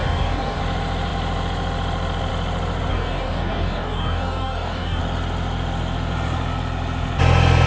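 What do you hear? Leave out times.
Kubota L3901 compact tractor's three-cylinder diesel engine running steadily while it works the front-loader grapple.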